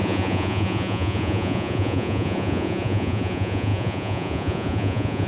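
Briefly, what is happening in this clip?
Steady rushing of water pouring over a small weir into a creek, easing off slightly as it goes on.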